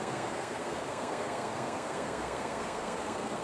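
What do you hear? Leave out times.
Steady rush of a mountain stream running over rocks and shallow riffles.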